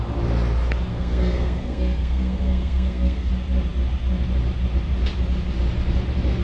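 Cable car gondola running along its cable, heard from inside the cabin: a steady low rumble and hum, with a light click about a second in and another near the end.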